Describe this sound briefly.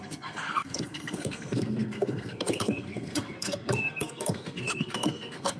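Electric drill boring a hole through a pine board.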